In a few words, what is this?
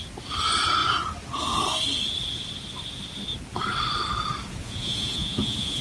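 breathing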